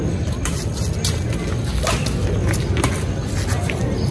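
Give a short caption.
Badminton rackets hitting a shuttlecock back and forth in a rally.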